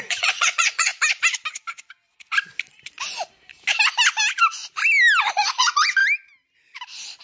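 A young girl laughing hard in rapid runs of giggles, then a long high squeal of laughter that rises and falls near the end.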